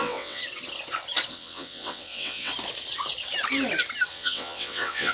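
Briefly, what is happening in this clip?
Chickens clucking and chicks peeping as a mixed flock feeds at a bowl.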